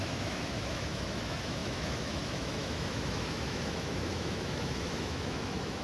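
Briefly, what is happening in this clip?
Flooded, rain-swollen mountain stream rushing over boulders.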